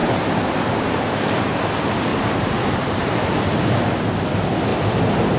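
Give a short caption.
Ocean surf breaking and washing in among shoreline rocks: a steady, loud rush of water.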